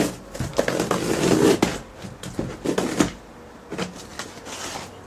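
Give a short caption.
Cardboard shipping box being opened by hand.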